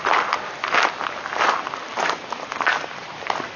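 Footsteps crunching on gravel at an easy walking pace, about one and a half steps a second, getting fainter near the end.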